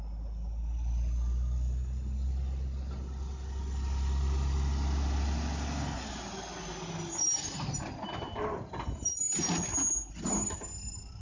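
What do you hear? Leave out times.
Mack LE garbage truck with an Amrep body running at the curb: a steady low engine rumble with air hisses, and clatter and knocks from its cart-handling gear in several spells.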